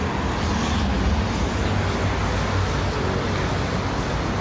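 Steady city road traffic noise: a low, even rumble.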